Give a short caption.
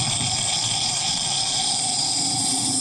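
Shimano Tiagra 50LRS lever-drag reel giving line under drag as a hooked southern bluefin tuna runs.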